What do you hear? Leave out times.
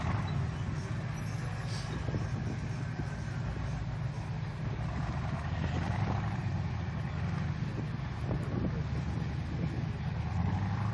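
Engines of off-road race buggies running under load as they crawl and climb over rocks, a low engine note that rises and falls with the throttle.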